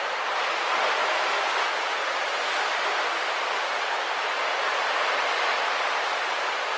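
Steady rushing noise of sea water and wind past a moving cruise ship, an even hiss with no distinct events.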